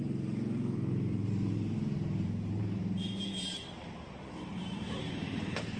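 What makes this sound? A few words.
road vehicle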